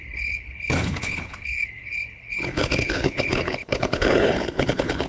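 Crickets chirping steadily, about three chirps a second. About two and a half seconds in, a rapid clatter of clicks and knocks with a rough scraping noise starts and grows louder, drowning out the chirping.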